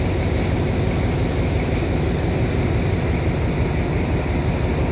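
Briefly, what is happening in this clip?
Diesel passenger train standing at the platform with its engine idling: a steady low drone.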